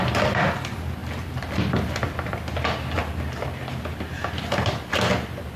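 Scattered light clicks and knocks of a Philco blender's plastic base and motor being handled and fitted back together, the loudest a little before the end.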